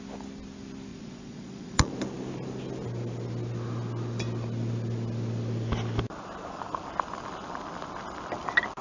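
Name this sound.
pouring water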